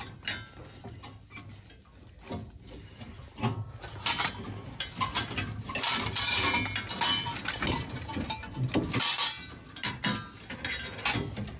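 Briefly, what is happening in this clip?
Gloved hands handling and uncoiling pilot tubing at a gas valve.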